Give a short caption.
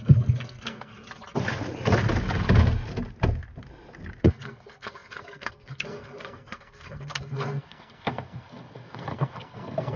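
Pigs eating grain feed close up.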